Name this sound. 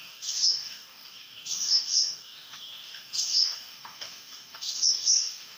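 bird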